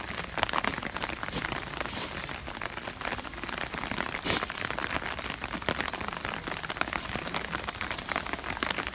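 Light rain pattering, mixed with footsteps crunching on wet gravel. A brief louder crackle comes about four and a half seconds in.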